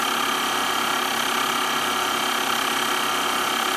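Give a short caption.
Small electric air pump running steadily under load, building pressure in a closed line as the gauge needle climbs.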